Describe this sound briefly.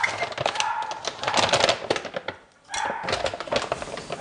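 Rapid light clicks, taps and knocks of kitchen preparation: a pancake mix box and ingredient bottles being handled over a steel mixer bowl while pancake batter is made.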